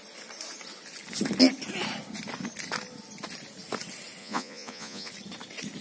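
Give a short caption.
Footsteps walking over wet, waterlogged ground, an uneven series of soft knocks and scuffs.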